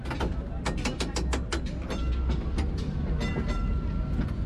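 Historic electric tram running slowly from inside the driver's cab: a low steady rumble, a fast run of sharp clicks in the first two seconds, and a high ringing tone heard twice.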